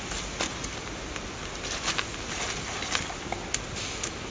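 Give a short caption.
Wood-ember cooking fire crackling under a roasting pig leg.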